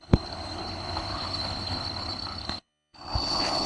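A steady, high-pitched insect drone held on one tone, broken twice by brief silent gaps, with one sharp click just after the first gap.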